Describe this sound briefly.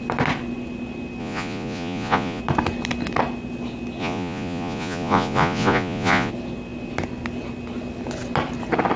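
Fart-noise slime being squeezed and worked by hand in and around its plastic cup: scattered sticky clicks and smacks.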